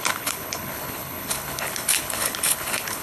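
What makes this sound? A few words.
paper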